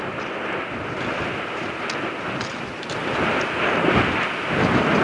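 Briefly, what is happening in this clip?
Low rumble of a volcanic fissure eruption over a steady rushing noise, with irregular crackles and pops as lava spatters from the vent.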